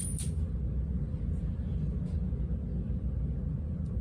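A quarter clinks twice, with a short metallic ring, as it is flipped and lands just after the start. After that only a steady low rumble is heard.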